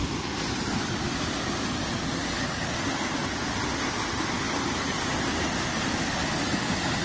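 Small waterfall, its water rushing in a steady, unbroken wash of noise.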